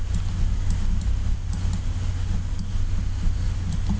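A steady low rumble, with a few faint, scattered clicks of a computer mouse.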